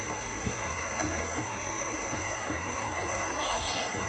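Outdoor ambience: a steady high insect drone over a low rumble, with a brief high chirp near the end.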